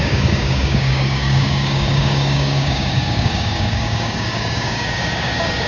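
JetCat turboprop engine of a large RC Super Tucano model idling on the ground, propeller turning: a steady low hum under a high turbine whine.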